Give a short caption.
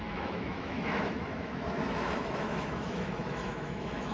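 Airbus A320-family airliner's jet engines climbing out after takeoff: a loud, steady rush of engine noise that holds through the whole pass overhead.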